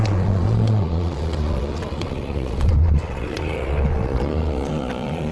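Motorboat engine running with a steady hum, which changes about half a second in and then rises in pitch as the boat gets under way. A gust of wind buffets the microphone about two and a half seconds in.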